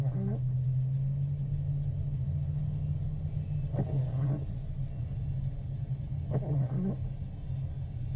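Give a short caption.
Car driving on a wet road in rain and sleet: a steady low rumble of engine and tyres.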